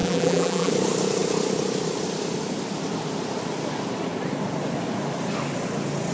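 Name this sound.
vehicle engine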